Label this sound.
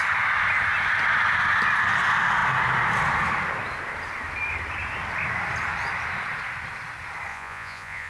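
crow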